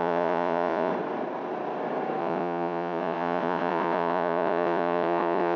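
Honda Helix CN250 scooter's single-cylinder engine running under way, heard from the rider's seat. Its steady note drops quieter about half a second in and builds back up over the last couple of seconds.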